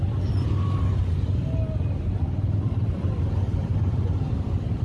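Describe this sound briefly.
Motor scooter traffic moving slowly, a steady low rumble of small engines.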